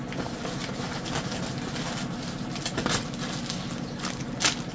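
Plastic sequin packets being handled and set down on a wooden tabletop: faint crinkling and scattered light taps, the sharpest about three and four and a half seconds in, over a low steady hum.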